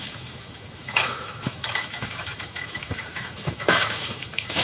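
A steady high-pitched insect drone, with a single sharp knock about four seconds in.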